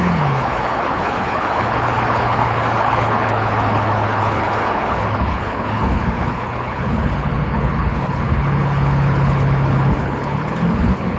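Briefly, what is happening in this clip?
Audi B7 S4's 4.2-litre V8 through a Milltek exhaust with resonator, heard at the back of the car, pulling through the gears at low revs.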